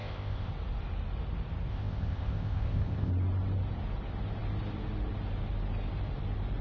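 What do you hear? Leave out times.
A fire engine's engine and pump running steadily.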